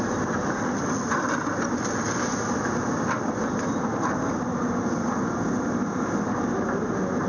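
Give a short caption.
Diesel engine of the heavy machine carrying a Rotobec grapple saw, running steadily as the boom and grapple move logs and a root stump.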